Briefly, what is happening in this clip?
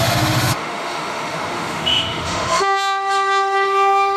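Diesel locomotive horns blowing as trains pass close, the horn dropping in pitch as the locomotive goes by, with the rumble and rail clatter of the passing train.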